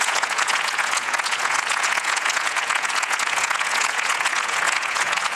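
Sustained applause from a large seated audience of members of parliament, many hands clapping in a dense, steady patter.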